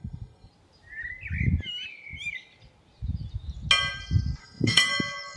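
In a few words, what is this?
level crossing bell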